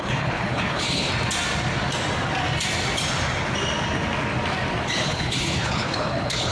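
Echoing gym noise from volleyball play on a hardwood court: ball thuds and short sneaker squeaks at irregular moments throughout, over a low murmur of voices in the hall.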